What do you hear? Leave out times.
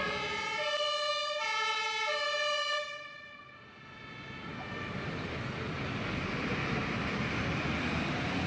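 German fire trucks' two-tone sirens (Martinshorn) alternating high and low, over diesel engines pulling away.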